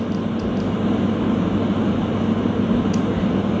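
Fan of a homemade workshop air-filtration box running steadily, drawing air through its filters: an even whoosh of air with a low hum.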